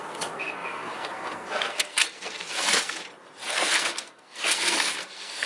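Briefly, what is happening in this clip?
Roller shutter being lowered.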